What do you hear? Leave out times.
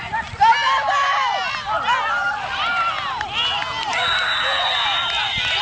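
Many overlapping voices of sideline spectators and players shouting and calling out at a youth football game.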